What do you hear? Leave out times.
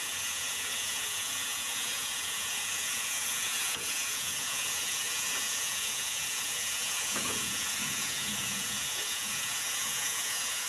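Chicken pieces sizzling in hot oil in a steel frying pan, a steady hiss, with a few light clicks and scrapes of a metal spoon stirring them.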